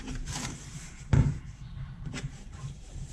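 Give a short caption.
Cardboard box flaps being pulled open and handled.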